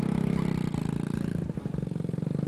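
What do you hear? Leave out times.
Small motor scooter engine running and pulling away.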